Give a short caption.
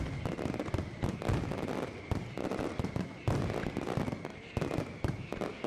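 Aerial fireworks display: a dense, unbroken barrage of shell bursts and crackle.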